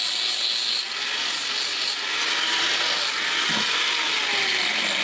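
Angle grinder with a flap disc grinding the steel blade of hand-forged shears: a steady, high grinding noise that changes about half a second in and again a couple of seconds later as the disc works the metal.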